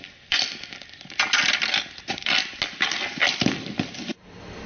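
Street hockey stick clacking and scraping on asphalt and striking a plastic hockeyball, a run of sharp clacks and scrapes that cuts off abruptly about four seconds in.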